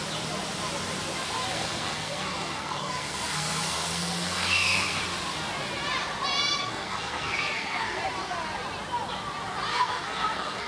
昌隆國小, Xinzhuang Dist., New Taipei City - Next to primary school
Children and Next to primary school
Sony Hi-MD MZ-RH1+AKG c1000
New Taipei City, Taiwan, June 2011